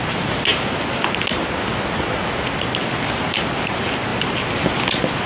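Scattered light clicks and ticks from a kitten wrestling and biting a crocheted toy on a rug, the sharpest about half a second in and a few more spaced a second or two apart, over a low steady hiss.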